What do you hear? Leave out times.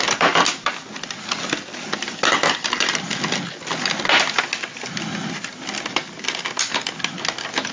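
Plastic parts of a large transforming robot-car toy being folded and pushed into place by hand: irregular clicks and snaps, with the softer rub and rustle of handling between them.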